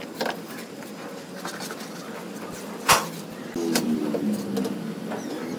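Small hand tool working on a concrete column's steel mould: light scraping and knocks, with one sharp metallic tap about three seconds in.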